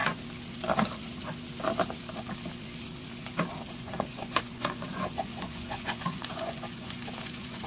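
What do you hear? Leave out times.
Corn kernels sizzling in oil in a wok, with a metal spatula tapping and scraping against the pan again and again.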